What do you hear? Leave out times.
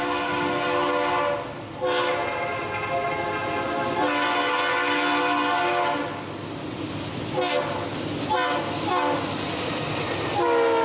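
CSX C40-8W diesel locomotive's multi-chime air horn blowing a series of long and short blasts as the train approaches.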